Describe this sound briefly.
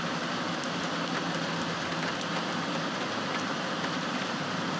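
Steady rain falling: an even hiss with scattered light ticks of drops.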